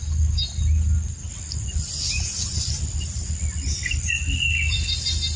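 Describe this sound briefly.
Outdoor ambience: a steady high insect drone.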